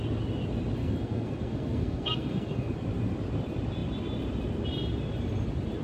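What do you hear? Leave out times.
Outdoor ambience.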